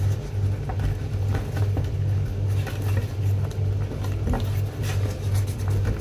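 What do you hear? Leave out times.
Banana leaves crinkling and rustling in short, soft scrapes and taps as they are folded around a sticky cassava filling, over a steady low hum that runs throughout.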